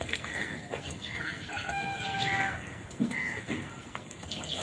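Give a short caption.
A flock of house crows feeding together, giving short, faint caws now and then, with wing flaps as they hop about.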